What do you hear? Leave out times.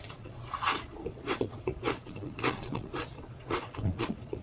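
Close-up chewing of a mouthful of raw leafy greens with Isaan eggplant dip.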